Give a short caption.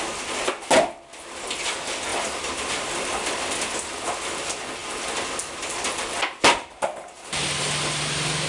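Steady rain falling throughout.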